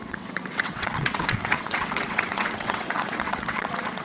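A crowd applauding, many overlapping claps.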